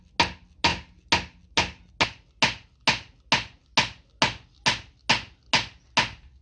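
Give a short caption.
Hammer blows on a silver ring piece held on a steel bench block.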